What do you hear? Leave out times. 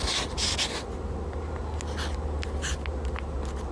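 Fountain pen nib scratching across the pages of a Hobonichi Weeks planner as words are written in short, irregular strokes.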